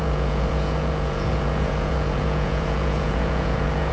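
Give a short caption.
Steady room hum made of several fixed tones over a low rumble, holding at an even level.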